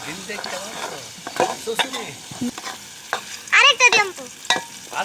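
A metal spoon stirs and scrapes around a small aluminium bowl of chopped tomato and egg frying in oil over a wood fire, with a steady sizzle under the scraping strokes. Short high-pitched wavering calls cut in about four seconds in and again near the end.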